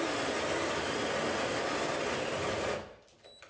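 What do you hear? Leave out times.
Cordless drill turning a bi-metal hole saw, boring the knob hole through a hollow-core interior door.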